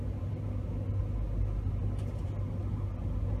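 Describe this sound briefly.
Steady low rumble and hum inside a Class 91-hauled passenger coach.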